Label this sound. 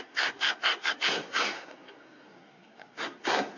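socket ratchet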